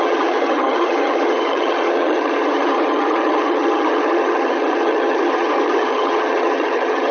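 Diesel engine of a JCB 3DX backhoe loader running steadily as the backhoe arm swings up with a loaded bucket of soil.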